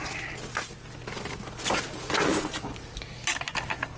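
Fabric rustling and light clicks from a detachable bat-bag flap being handled and set down: a sharp click under a second in, short rustles in the middle, and a quick run of small taps near the end.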